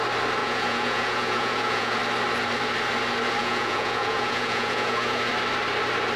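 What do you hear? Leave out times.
Food processor motor running continuously, puréeing a thick chickpea mixture into hummus.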